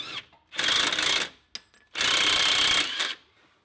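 Cordless impact wrench hammering on the lower rear shock bolt in three bursts, a short one at the start, a longer one about a second in and the longest at about two seconds, each with a high metallic ringing over the rapid hammer blows.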